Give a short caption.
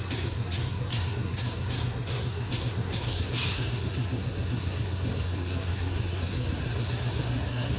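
Class S13 diesel-electric power car running with a steady low engine hum.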